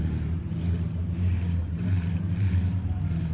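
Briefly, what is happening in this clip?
Off-road trial buggy's engine running under load.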